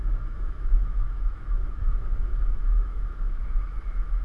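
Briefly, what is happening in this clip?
Wind buffeting a GoPro's microphone during a bike ride, a gusting low rumble with a steady hiss above it.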